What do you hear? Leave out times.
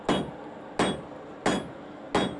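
Blacksmith's hand hammer forging hot iron on an anvil.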